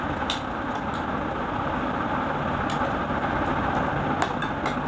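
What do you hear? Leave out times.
Steady machine-like background hum, with a few light clicks of spoons against plates and the curry bowl as food is served.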